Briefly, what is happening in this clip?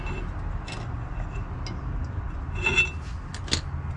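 A few light metallic clicks and clinks as rear drum brake hardware is handled on the backing plate.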